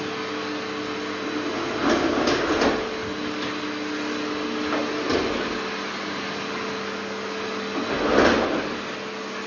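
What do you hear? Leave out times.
Canister vacuum cleaner running with a steady hum as its nozzle is worked over the sofa and floor.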